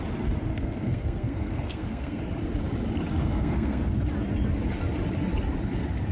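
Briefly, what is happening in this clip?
Wind buffeting the microphone as a steady low rumble, with faint voices of people walking by.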